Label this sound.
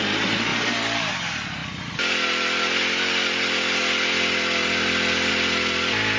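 ice auger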